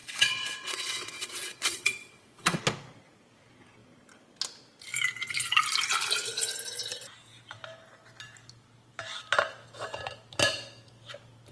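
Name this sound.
pouring water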